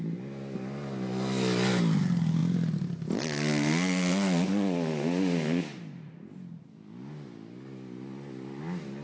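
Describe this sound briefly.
2007 Kawasaki KX250F four-stroke single-cylinder dirt bike engine revving up and down through the gears, getting loud several times as the bike comes close and fading between.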